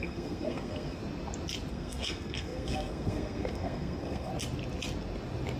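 A person chewing and biting boiled corn on the cob, with a handful of short sharp mouth clicks and crunches, a cluster about two seconds in and another near five seconds.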